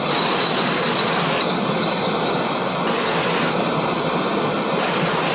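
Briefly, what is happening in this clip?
Steady rushing outdoor background noise, like running water.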